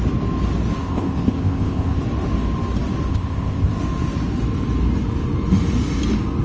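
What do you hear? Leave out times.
Primus commercial washing machine on its final spin: a steady rumble from the spinning drum.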